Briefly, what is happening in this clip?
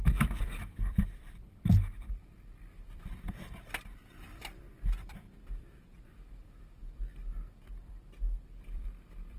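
Knocks and rumbles from a helmet-mounted action camera being handled and buffeted on the microphone, in two loud irregular bursts.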